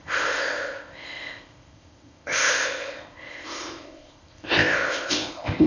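A woman breathing hard while exercising, about five loud breaths a second or so apart. Near the end come a couple of dull thuds as the dumbbells are set down on the floor mat.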